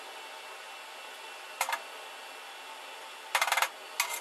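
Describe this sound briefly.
Steel pliers clinking and scraping against a metal crucible while skimming dross off molten aluminium.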